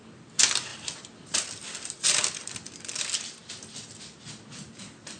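Parchment paper crinkling in several short bursts as kitchen tongs lift crisp baked bacon strips off a lined baking sheet. The bursts are loudest in the first half, with smaller rustles and light taps after.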